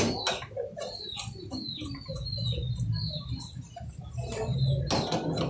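Metal hand tools clanking as the rear shock absorber's mounting bolt is threaded in and a wrench is set on it: a loud clank just after the start and another about four and a half seconds in. Small birds chirp repeatedly behind it.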